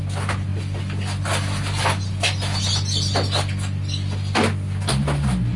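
Unpacking a large flat cardboard solar-panel box on a concrete floor: scattered taps, scrapes and rustles of cardboard and plastic strapping, with one sharp knock about two-thirds of the way through. A steady low hum runs underneath and shifts in pitch near the end.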